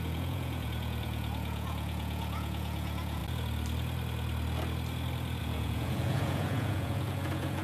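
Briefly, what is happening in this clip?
An engine running steadily at low revs.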